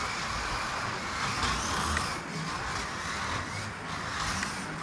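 Scaleauto BMW Z4 GT3 1:24 slot car running laps on a wooden track: its small electric motor whines, rising and falling with the throttle, over a steady rolling rumble.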